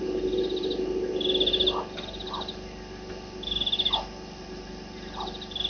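Frogs calling at night: short, rapid, high pulsed trills repeated every second or so, with shorter low falling notes between them. A steady low drone under them fades out a little under two seconds in.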